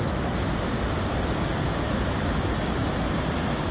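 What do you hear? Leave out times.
Mountain stream rushing and cascading down a rocky gorge, a steady rush of water.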